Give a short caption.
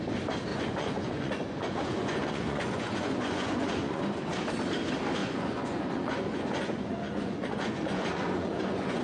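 Freight train cars rolling past on the rails, the wheels clicking steadily over the rail joints.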